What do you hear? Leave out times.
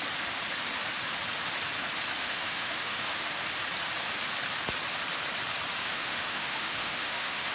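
Small waterfall splashing down a narrow channel of mossy rock: a steady rushing hiss of falling water.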